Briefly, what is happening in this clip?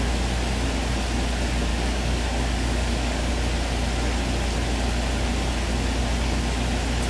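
Steady background noise: a low hum with an even hiss above it, unchanging throughout.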